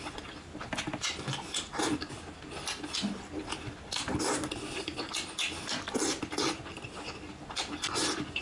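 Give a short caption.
Eating sounds: chopsticks clicking irregularly against a plate and bowl while boiled dumplings are chewed noisily.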